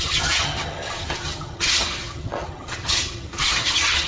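Soft rustling and scraping of handling, in four or five short bursts.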